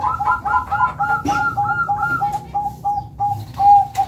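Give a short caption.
Zebra doves (perkutut) cooing: several phrases of quick staccato notes, each phrase a run of short, clear coos.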